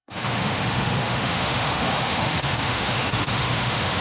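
An audio feed cutting in abruptly from dead silence about a third of a second in, to a loud, steady hiss of static.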